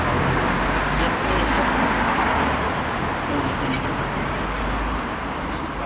Recording in front of Laverys Bar, security guard controlling the queue of people entering the bar, security taking the temperature of people before entering, passerby, chatter, opening and closing of the bar doors. This is a day before Lockdown 2 in Belfast.